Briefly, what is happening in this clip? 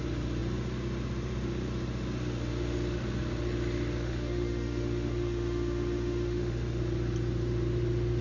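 Long-reach excavator's diesel engine running steadily.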